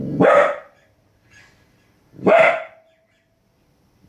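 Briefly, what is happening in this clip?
Border Collie puppy barking repeatedly.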